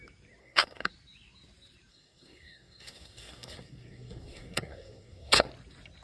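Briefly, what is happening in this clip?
A string of sharp, irregular wet clicks and slaps as an Asian swamp eel is hooked and hauled thrashing out of a muddy, water-filled hole, with a faint steady high whine underneath.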